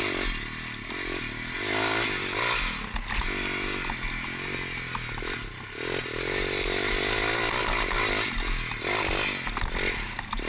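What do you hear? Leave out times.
Pit bike's small single-cylinder four-stroke engine revving up and down as it is ridden hard around a dirt track, with wind buffeting the onboard microphone and rattle and scraping from the bike over the rough ground.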